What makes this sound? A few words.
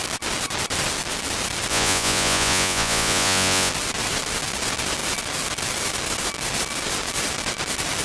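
static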